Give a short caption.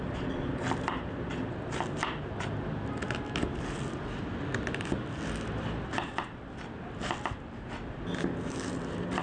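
Kitchen knife chopping an onion on a wooden cutting board: irregular sharp knocks of the blade on the board, over a faint steady hum.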